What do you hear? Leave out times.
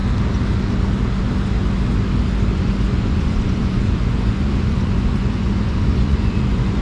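Steady low rumble with a steady hum underneath, unchanging throughout.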